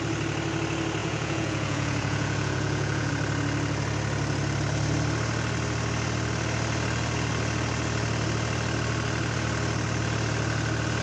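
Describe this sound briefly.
John Deere tractor's diesel engine running steadily at a constant pace while the tractor works a flooded paddy field, puddling it for rice.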